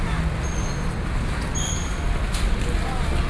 中山區, Taipei City - Soundwalk
Walking in the small streets, Through different streets, Binaural recordings, Zoom H4n+ Soundman OKM II
Zhongshan District, Taipei City, Taiwan, 20 January, 17:16